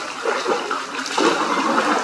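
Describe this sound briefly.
Dogs splashing and wading through shallow muddy floodwater in uneven bursts, over a steady rush of water.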